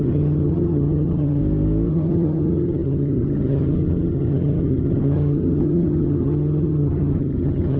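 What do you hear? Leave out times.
Polaris RZR Turbo side-by-side's engine running while driving a dirt trail, heard from the driver's seat.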